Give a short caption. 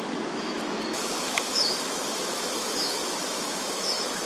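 Outdoor ambience.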